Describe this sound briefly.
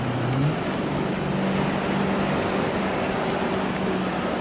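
Small motorboats' engines running over steady surf and rushing water.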